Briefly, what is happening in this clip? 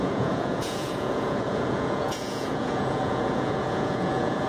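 Brick-handling factory automation line running.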